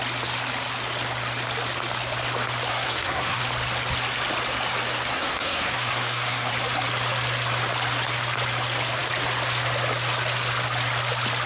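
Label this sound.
creek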